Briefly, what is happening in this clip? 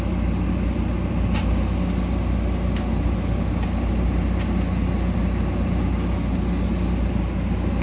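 A steady low mechanical hum, with a few faint ticks scattered through it.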